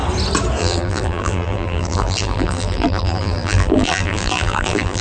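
People eating noodles with forks: chewing, with scattered light clicks of forks on plates, the sharpest about four seconds in, over a low steady hum.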